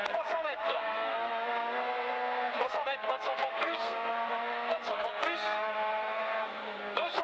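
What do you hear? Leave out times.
Renault Clio Ragnotti rally car's four-cylinder engine under hard acceleration, heard from inside the cabin. The revs climb and drop back at each gear change, with a couple of brief lifts off the throttle.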